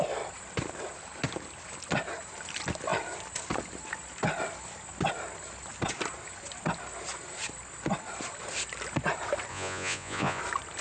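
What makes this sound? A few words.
hoe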